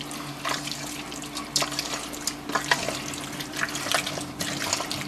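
Thick, wet chicken pot pie filling being stirred with a spatula in a stainless steel mixing bowl: wet stirring sounds with irregular clicks and scrapes of the spatula against the bowl. A steady low hum runs underneath.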